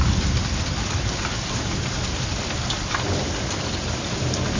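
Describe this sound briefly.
Heavy rain falling steadily in a thunderstorm.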